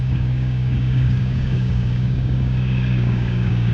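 ATV engine running at a steady speed as the four-wheeler drives along, heard close from a camera on its rack: an even, unbroken low drone.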